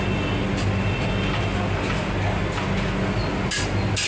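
Metal spatula scraping and tapping across the frozen steel plate of a rolled-ice-cream machine, over a steady low machine hum; the two loudest scrapes come near the end.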